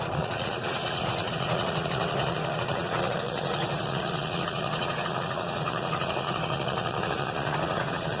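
Scroll saw running and cutting through a thick wooden box lid, its blade stroking up and down rapidly in a steady, even buzz.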